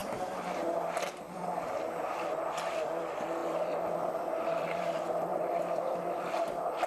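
Electric stick blender running in a glass bowl, puréeing strawberries with cream cheese: a steady motor hum that dips briefly about one and a half seconds in and again near the end.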